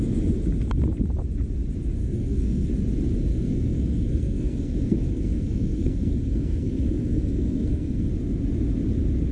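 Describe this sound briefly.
Wind buffeting the camera microphone: a steady, heavy low rumble. A few short clicks break through.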